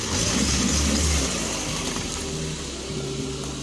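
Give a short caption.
A parked car's engine idling with a steady hum.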